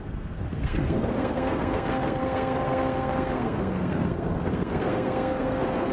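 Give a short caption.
HobbyZone Radian's electric motor and propeller whining over a steady rush of wind on the onboard microphone.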